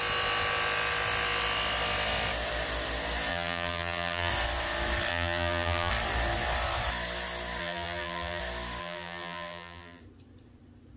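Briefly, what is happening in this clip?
Rubbing and polishing on the polished head of a 1961 MacGregor Tommy Armour AT2 8-iron.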